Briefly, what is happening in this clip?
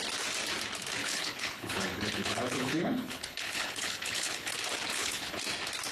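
Rapid, irregular clicking and crinkling of small plastic items being handled, like packaging being worked open.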